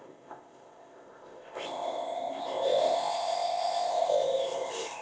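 Electric balloon inflator running for about three seconds, starting about one and a half seconds in. Its motor whine rises in pitch, then falls and fades as the motor winds down near the end.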